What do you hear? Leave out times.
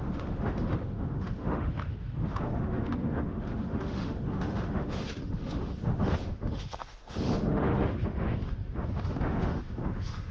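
Gusting wind buffeting the camera microphone in a heavy rumble that rises and falls, with footsteps on the dry leaf litter of a dirt trail.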